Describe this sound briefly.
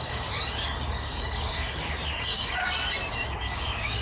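Many small birds chirping and calling over steady outdoor background noise.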